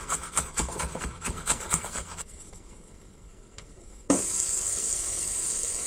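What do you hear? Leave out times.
Minced beef and green onion sizzling in a frying pan while a silicone spatula stirs them.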